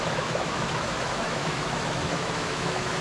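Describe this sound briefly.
Small desert creek running over rocks, a steady rushing sound.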